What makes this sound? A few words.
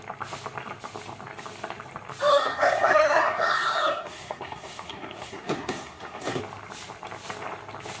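rooster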